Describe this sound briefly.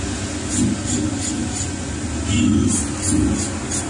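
A hand file rasping on a thin metal wire bangle, in quick short strokes that come in runs of a few at a time with pauses between.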